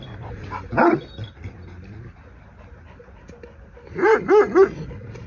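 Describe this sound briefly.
Large shepherd dogs barking.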